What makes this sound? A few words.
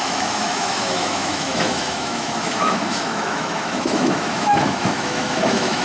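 garbage truck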